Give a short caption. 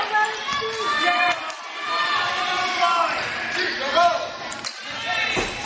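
A basketball bouncing on a hardwood gym floor during play, with the voices of spectators and players throughout.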